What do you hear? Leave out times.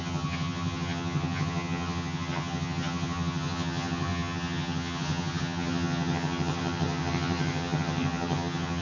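A small engine running steadily at idle, a low even drone with faint scattered clicks.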